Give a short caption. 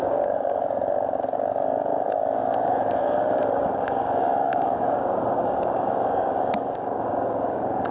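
2007 Suzuki DR-Z400S single-cylinder four-stroke engine running as the dirt bike is ridden, its note rising and falling with the throttle, with a few sharp clicks now and then.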